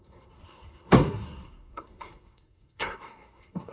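Two sudden knocks, the louder about a second in and another at about three seconds, with a few faint clicks between, from handling metal parts and fittings at a steam boiler's controls.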